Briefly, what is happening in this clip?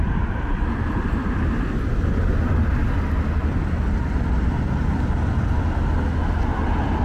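Steady street traffic.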